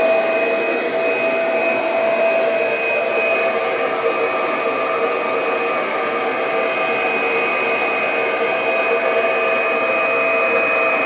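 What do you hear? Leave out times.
Kirby vacuum cleaner motor running in blow mode, pushing air into a cloth HEPA filter bag. It has just come up to speed and holds a steady, loud whine over a rush of air.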